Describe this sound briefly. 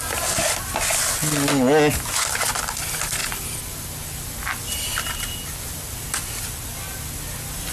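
Scattered clicks and knocks of plastic DVD cases being handled.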